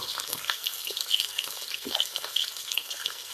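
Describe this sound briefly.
Whole tilapia frying in hot oil: a steady sizzle with scattered crackles and pops of spattering oil, and one louder pop late on.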